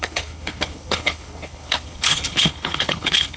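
Irregular light clicks and taps of a long screwdriver working the stock nut inside a Remington Model 11-48 shotgun's buttstock as it is threaded and tightened, coming thicker and louder from about halfway in.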